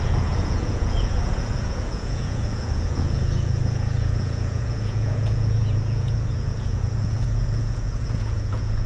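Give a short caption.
Street traffic ambience: a steady low rumble of motor traffic.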